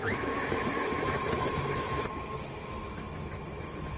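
KitchenAid Artisan stand mixer's motor spinning up just after the start, then running with a steady whine as its flat beater creams butter and sugar in the steel bowl. The sound dulls abruptly a little after halfway.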